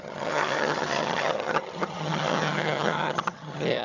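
Skateboard wheels rolling over concrete with a steady rumble, and a few sharp clacks of the board about halfway through and near the end. Voices talk in the background in the second half.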